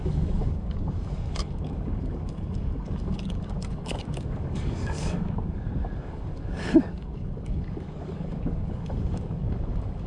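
Wind rumbling on the microphone aboard a small boat at sea, with scattered light clicks and knocks and one sharp knock about six and a half seconds in.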